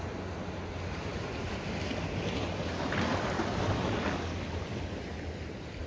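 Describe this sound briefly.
Sea water washing and a small wave breaking in a harbour.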